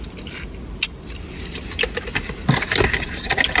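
Small objects being handled inside a car: a single sharp click about a second in, then a run of clicks, taps and rustles over the last two seconds, above a low steady rumble.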